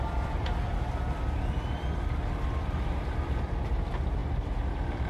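Sport-fishing boat's engines running with a steady low rumble, mixed with wind buffeting the microphone.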